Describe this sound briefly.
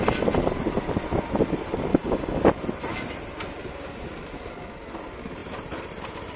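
Motorcycle engine running while riding along a road.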